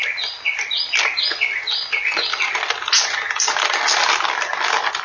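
A songbird singing a run of repeated down-slurred notes, about three a second, which stops about two and a half seconds in; after that, dense clicking and crackling.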